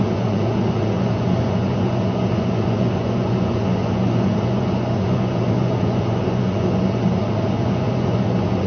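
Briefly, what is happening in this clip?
A steady low machine hum with an even hiss over it, unchanging throughout.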